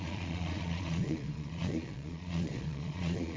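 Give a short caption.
Kawasaki air-cooled inline-four motorcycle engine running at idle.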